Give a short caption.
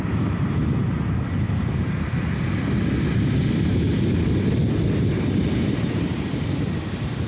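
Wind buffeting the microphone with a steady low rumble, over the wash of surf running up the sand.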